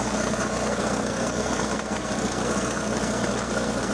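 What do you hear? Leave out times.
Portable fire pump's engine running at idle.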